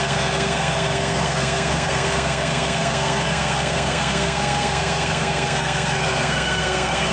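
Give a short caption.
Tractor engine running at a steady speed, with no change in pitch, as the tractor drives along plowing snow.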